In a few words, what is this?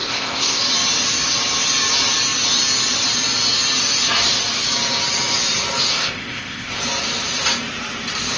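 angle grinder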